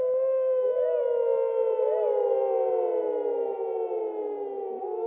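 A chorus of canine howls: several overlapping voices, each rising briefly and then sliding slowly down in pitch. New howls come in about five seconds in.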